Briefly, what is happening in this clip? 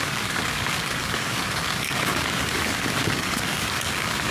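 Steady rain falling on the tent, an even hiss.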